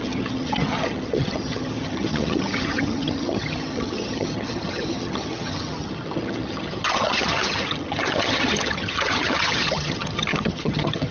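Bow-mounted electric trolling motor humming steadily, with light clicks of fishing tackle. The hum stops for a few seconds near the middle. Then, from a little past halfway, several loud rushing bursts.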